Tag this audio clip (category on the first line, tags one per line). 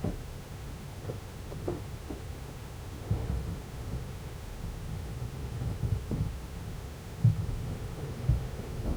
Soundscapes > Other
automobile
car
CarEngine
drive
engine
motor
vehicle